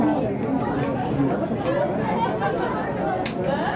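Background chatter of many voices talking at once, with two brief sharp clicks near the end.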